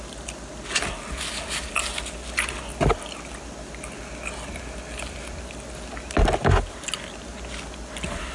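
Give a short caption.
A person eating close to the microphone: chewing and mouth sounds, with scattered short clicks of a spoon and fingers on a takeout container.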